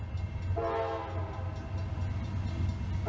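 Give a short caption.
Diesel freight locomotive's multi-tone air horn blowing the grade-crossing signal: two long blasts, a short one and a long one, over a steady low rumble.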